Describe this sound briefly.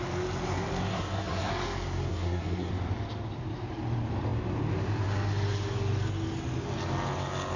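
Stock car engines at racing speed as a field of cars laps an oval.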